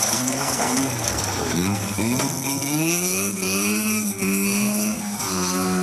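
Several folkrace cars' engines running hard on a dirt track, their pitch rising and falling again and again as the drivers rev up and shift. A high steady whine runs through the middle stretch.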